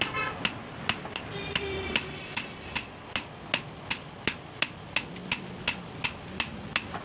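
Hand hammer forging a hot axe head on a steel block anvil: steady, rhythmic strikes at about three a second, some with a short bright metallic ring.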